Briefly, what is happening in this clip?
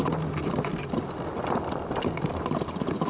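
Wind rushing past a hang glider's wool-covered camera microphone in low flight.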